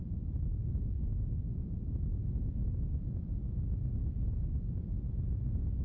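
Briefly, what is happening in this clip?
Loud, steady low rumble without a clear pitch, holding evenly throughout.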